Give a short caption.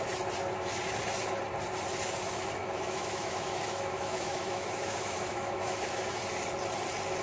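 Sandpaper held by hand against a large wooden stool blank spinning on a wood lathe: a steady hissing rub over the lathe's motor hum. The hiss thins out briefly several times.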